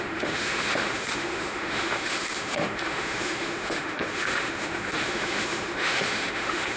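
A hand mashing and mixing potato filling in a plastic bowl: irregular soft taps and squishes, with one sharper knock about two and a half seconds in.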